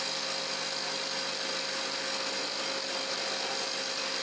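Underground rock-bolting rig drilling into the rock with its boom, a steady, unchanging drilling noise with a constant tone under it.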